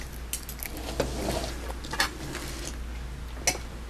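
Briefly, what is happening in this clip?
A baby eating chips, with irregular small clicks and smacks from the mouth while chewing and light taps of hands and food on a plastic high-chair tray, over a low steady hum.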